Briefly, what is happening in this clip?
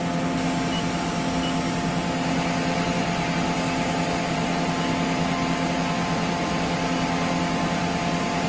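Mori Seiki SL-154SY CNC lathe running: a steady mechanical hum holding several fixed tones, its level unchanging throughout.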